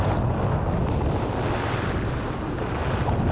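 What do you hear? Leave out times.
Strong wind buffeting the microphone in a steady low rumble, over the wash of surf breaking on the beach.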